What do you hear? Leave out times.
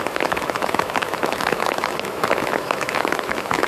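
Container wagons of a long freight train rolling past on the track, mixed with a steady, dense crackle of rain.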